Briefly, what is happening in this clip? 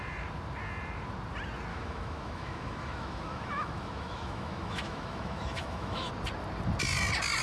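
Gulls and crows calling.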